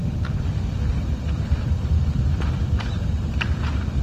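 Hand pruners snipping blackberry canes at their base: a few short sharp clicks, the loudest about three and a half seconds in, over a steady low rumble.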